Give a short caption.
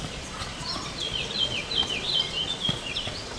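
Running footsteps on a gravel trail that thin out as a runner moves away.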